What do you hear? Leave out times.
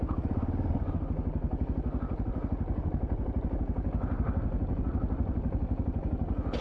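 Yamaha MT-03 660's single-cylinder engine running at low revs with an even, fast pulse as the bike rolls slowly into a forecourt.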